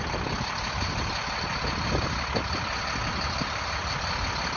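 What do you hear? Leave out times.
Diesel engine of a Sterling Acterra dump truck idling steadily, with irregular low rumbling gusts of wind buffeting the microphone.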